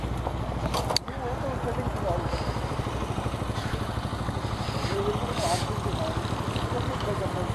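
An engine idling steadily, with people talking in the background and a brief click about half a second in.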